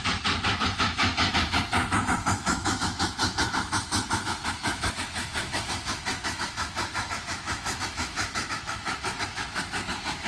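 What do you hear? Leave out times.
K-36 class 2-8-2 steam locomotive No. 488 working past with a train of coaches.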